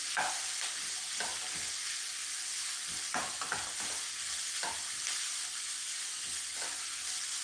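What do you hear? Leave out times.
Sliced onions, shallots and green chillies sizzling in oil in a wok as they are sautéed until soft, with a wooden spatula scraping and tapping against the pan.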